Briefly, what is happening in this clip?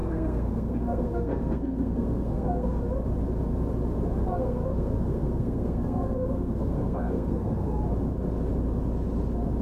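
Onboard running sound of a JR Shikoku 7000 series electric train at a steady speed: a continuous rumble of wheels on rail with a steady hum.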